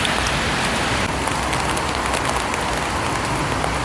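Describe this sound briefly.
Steady rain, with scattered raindrop ticks over an even hiss and a low rumble underneath.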